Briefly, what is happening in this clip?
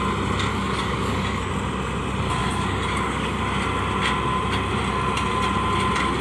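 Kuldeep combine harvester running steadily while harvesting wheat: its engine and threshing machinery make a continuous mechanical noise with scattered clicks.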